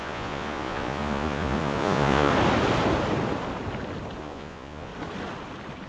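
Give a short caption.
Ocean surf.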